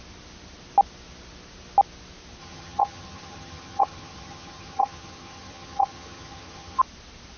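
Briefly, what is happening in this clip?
Countdown leader beeps on a videotape spot reel.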